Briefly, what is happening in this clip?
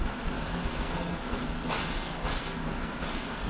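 Heavy truck engine running, heard from inside the cab: a steady low rumble with rattling and scattered sharp clicks and knocks.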